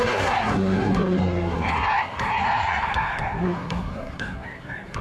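Rally car driving hard on a stage, its engine note dropping and climbing with the throttle and gear changes. About one and a half seconds in there is a stretch of tyre squeal as it slides through a corner.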